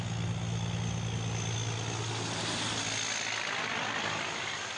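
Semi truck's diesel engine running with a steady low drone as the tractor-trailer drives past, with a swelling rush of tyre and wind noise about three seconds in as the trailer goes by close up, easing off near the end.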